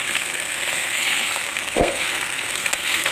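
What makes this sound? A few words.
toy car motor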